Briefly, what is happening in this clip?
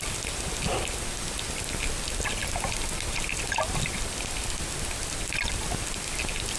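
Underwater ambience recorded below the sea surface: a steady low hiss with scattered faint clicks and pops, a few of them louder.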